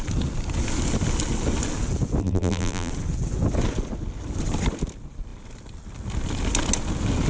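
Mountain bike descending a gravel forest trail: tyres rumbling over loose stones with clicks and rattles from the bike, under heavy wind buffeting on the camera microphone. The noise eases for a moment about four and a half seconds in, then picks up again.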